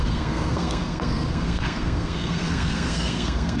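A few faint light clicks of bamboo puzzle sticks being slid and handled, over a steady low background rumble.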